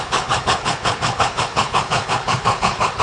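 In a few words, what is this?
steam locomotive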